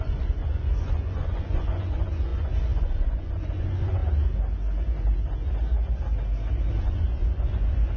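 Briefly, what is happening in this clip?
Crowd ambience in a large exhibition hall: a steady, loud low rumble under a faint murmur of many people.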